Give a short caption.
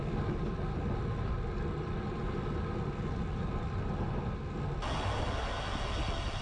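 Wind buffeting the microphone of a camera riding on a moving bicycle: a loud, steady low rumble with tyre and road noise and a few clicks.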